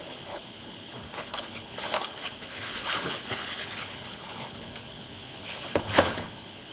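Light clicks and rattles of a 3D-printed plastic model aircraft wing being handled and lifted, then a sharp knock about six seconds in as it is set down on the table.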